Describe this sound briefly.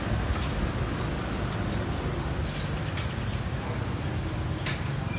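Steady low rumble of passing street traffic.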